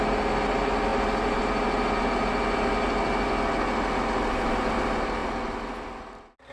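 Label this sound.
diesel engine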